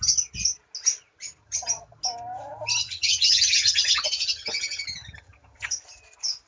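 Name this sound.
bird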